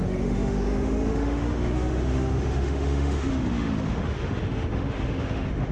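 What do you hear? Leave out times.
Kawasaki Ninja 250 FI's parallel-twin engine under way, heard from the rider's seat, climbing in pitch several times as it accelerates.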